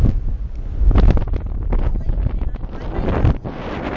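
Wind buffeting the microphone on an open sailing yacht: a loud, uneven low rumble that rises and falls in gusts.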